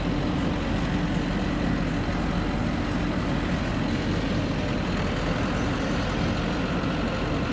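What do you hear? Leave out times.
Truck engine running steadily under load as the truck climbs a rough, rocky dirt track, heard from on top of the cab.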